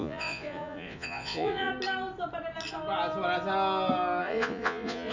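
Several voices calling out together in long held notes as wine glasses are raised in a toast, then a quick run of sharp clinks of glass and cutlery near the end.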